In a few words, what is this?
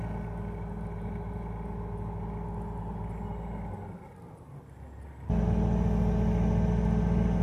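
crane engine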